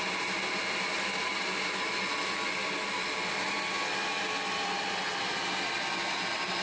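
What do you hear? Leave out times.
Tefal HV8 1800-watt electric meat grinder running steadily with a sausage-stuffing nozzle, pushing spiced minced meat into the sucuk casing.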